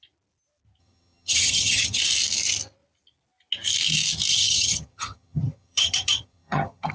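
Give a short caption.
Toy plastic and wooden fruit pieces being handled: sharp clicks and knocks as halves are fitted together and set down.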